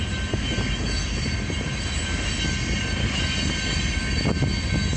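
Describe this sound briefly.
Freight train cars rolling steadily through a grade crossing, wheels squealing and clattering over the rails, with the crossing bell ringing on a steady high note.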